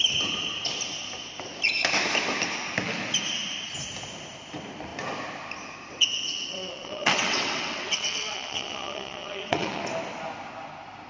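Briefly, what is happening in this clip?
Badminton rally: rackets striking the shuttlecock with sharp cracks, feet thudding on the court, and short high squeaks from shoes on the court floor, with a little hall echo after the hits.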